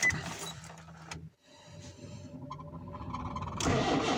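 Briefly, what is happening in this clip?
Nissan Wingroad engine starting at −40 °C.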